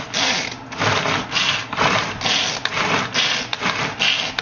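Pull-cord manual food chopper worked by hand, pull after pull in quick succession: each yank zips the cord out and spins the blades whirring through fresh herbs in the plastic bowl.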